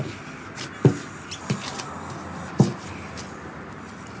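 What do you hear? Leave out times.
Yeast dough being kneaded by hand on a marble countertop.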